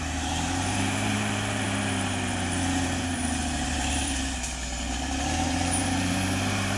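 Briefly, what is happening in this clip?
Caterpillar D6R XL bulldozer's diesel engine working hard.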